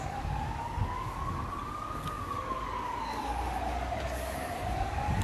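A siren wailing in a slow rise and fall: it climbs for about two seconds, sinks back, then starts climbing again near the end, over a low rumble.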